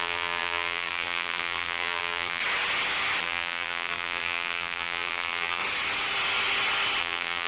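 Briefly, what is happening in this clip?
Bosch GBH 2000 hammer drill with a flat chisel bit, chipping out the mortar and broken pieces of a blown brick.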